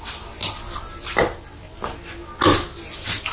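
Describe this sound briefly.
Hands kneading a soft wheat-flour and semolina dough in a plastic bowl: faint, irregular squishing and rubbing.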